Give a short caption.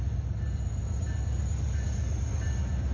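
Union Pacific diesel freight train approaching and passing close by.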